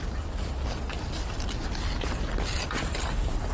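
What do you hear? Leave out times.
Kids playing hockey: sharp, irregular clacks and knocks of hockey sticks over a low steady rumble.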